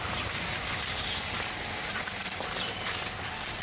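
Footsteps on a dry dirt path scattered with dead leaves and twigs, a run of irregular light steps.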